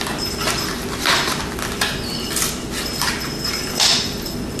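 Stiff plastic-and-card retail package being pried and pulled open by hand: crinkling and crackling, with sharp cracks a little over a second in and, loudest, about four seconds in.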